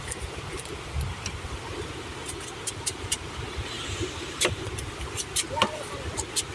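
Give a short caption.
Twigs and dry vegetation snapping and rustling as someone pushes through dense forest undergrowth.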